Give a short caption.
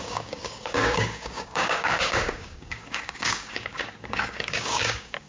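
AA rechargeable batteries clattering against each other and the sides of a clear plastic storage box as hands rummage through it.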